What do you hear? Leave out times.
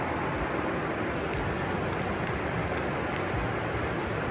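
Steady rush of river water running over rocks.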